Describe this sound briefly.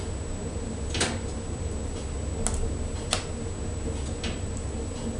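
Wood burning in a closed wood stove: the log gives off sharp, irregular pops and crackles.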